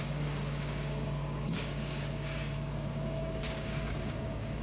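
Small engine of a mini track loader idling steadily, with a few short scrapes of a shovel in gravel.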